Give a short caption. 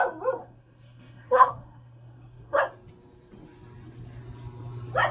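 A dog barking.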